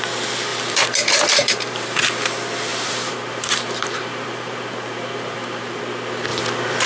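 A cluster of short clicks and paper rustles as craft materials and tools are handled on the table, with a few single clicks later on, then only a steady low hum.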